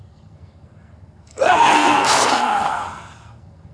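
A man's loud, breathy straining grunt as he flexes his legs, with his denim jeans ripping apart. It starts suddenly about one and a half seconds in and fades out over about two seconds.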